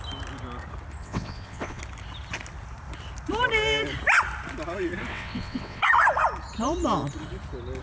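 A dog barking: a pitched bark about three and a half seconds in, then a louder bark with a few more calls about two seconds later.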